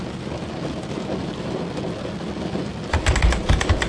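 Fast typing on a computer keyboard: a quick run of clicks starting about three seconds in, over a faint steady hiss.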